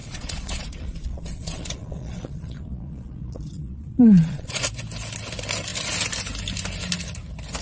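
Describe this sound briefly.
Bites into a crunchy Doritos-flavoured taco shell and chewing.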